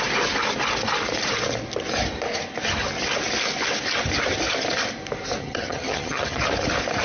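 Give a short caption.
Wire balloon whisk beating a thick flour-and-egg cake batter in a pan: fast, continuous scraping and clicking of the wires against the pan, easing off briefly a couple of times.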